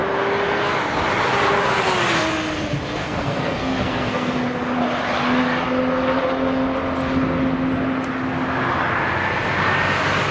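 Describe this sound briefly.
Cars driving past at speed on a race track one after another, their engines at high revs, with engine notes falling in pitch as they go by and rising again as they accelerate, often overlapping.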